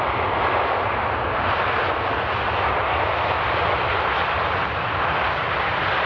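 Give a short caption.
Jet engines of an S7 Airlines Airbus A320-family airliner on its landing roll-out.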